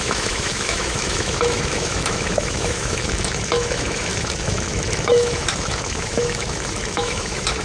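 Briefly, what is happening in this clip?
Beef goulash simmering in a pot over an open fire: a steady sizzling hiss with about a dozen scattered sharp pops, as cut okra pods are tipped in.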